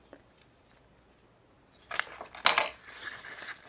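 Packaging crinkling and tearing in the hands as a surprise egg's contents are unwrapped, starting about halfway through after a near-silent first half.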